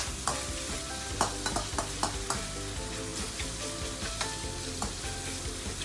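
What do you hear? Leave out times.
Garlic, dried meat and fish cake sizzling in oil in a stainless steel wok, with a metal ladle scraping and clinking against the pan as they are stirred.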